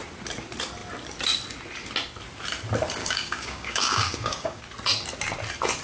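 Scattered light clinks and knocks of tableware: stemmed glasses and plates handled on the table, a few sharp ticks spread over several seconds.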